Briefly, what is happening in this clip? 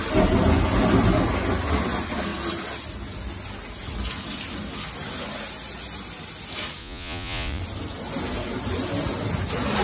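Water from a garden hose spraying and splashing onto the bare aluminium walls and floor of a stripped truck cab, rinsing it out.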